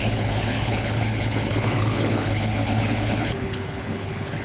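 Classic Dodge Charger's engine running with a steady low rumble as the car rolls slowly past. About three and a half seconds in, the sound cuts abruptly to a quieter, steady engine hum with a faint level whine.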